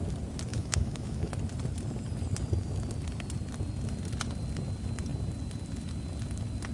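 Fire crackling: irregular sharp pops over a low steady rumble, with a faint high whistle that slides down slightly about one and a half seconds in and then holds.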